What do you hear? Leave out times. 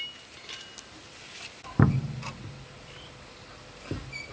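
Hand tools and a steel bar working on a heavy truck wheel: scattered dull knocks and thuds, with a few ringing metal clinks at intervals.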